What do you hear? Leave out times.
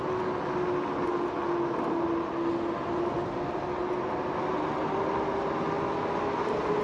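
Kaabo Wolf King GT electric scooter's dual hub motors whining steadily under way.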